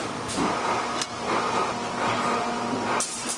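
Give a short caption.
Stamping press forming and trimming stainless steel wok bodies: a steady machine hum with irregular sharp metal clanks and knocks throughout.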